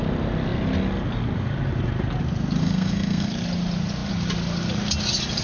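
Chopped onions being stir-fried in a wok: a metal ladle scrapes and tosses them, and the frying hiss grows louder near the end. Under it runs a steady low rumble.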